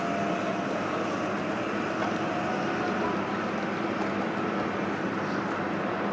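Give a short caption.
Steady hum of an idling car, with a few faint held tones.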